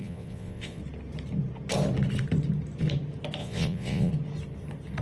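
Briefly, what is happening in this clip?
Plastic housing and internal parts of a Makita DHR243 cordless rotary hammer being handled and fitted together: scattered clicks, taps and knocks.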